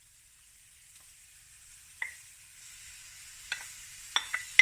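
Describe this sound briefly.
Fried rice and fish sizzling faintly in a stainless steel pan, the hiss slowly growing.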